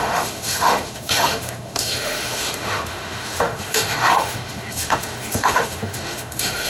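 A metal spoon stirring uncooked long-grain rice in coconut milk in a large pot, scraping and clinking against the pot's sides and bottom in irregular strokes.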